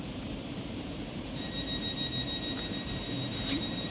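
Steady high-pitched whine over a low rumble of an electric train at the station, the whine growing stronger about one and a half seconds in.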